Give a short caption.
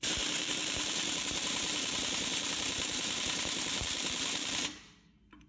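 Harbor Freight Central Pneumatic air impact wrench hammering on a truck lug nut in two long bursts.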